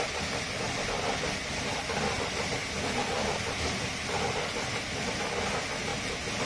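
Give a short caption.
Dog treadmill rattling and rumbling under a dog running on it, its belt and roller driven by a fast, steady beat of paw strikes.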